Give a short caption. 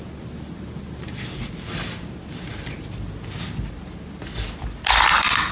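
Heckler & Koch P7 M13 pistol's magazine being released and pulled out of the grip: faint handling rustles and a couple of small ticks.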